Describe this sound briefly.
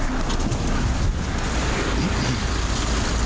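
Minibus engine running close by, mixed with street traffic noise.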